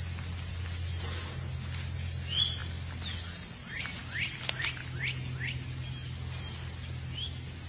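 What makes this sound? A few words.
insect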